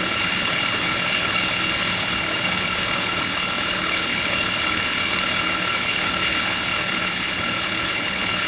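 Milling machine spindle running while an 8 mm end mill takes a light finishing pass, about a tenth of a millimetre width of cut, along the edge of an aluminium plate: a steady machine whine of several steady tones over an even hiss. It cuts off abruptly near the end.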